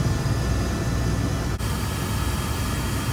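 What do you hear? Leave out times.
Steady, loud drone of a helicopter's engine and rotors, heard from inside the cabin in flight.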